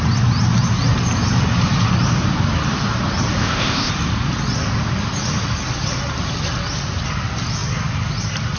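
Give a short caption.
Outdoor ambience.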